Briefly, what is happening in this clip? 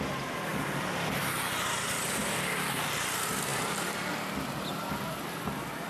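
A motorbike passing close by.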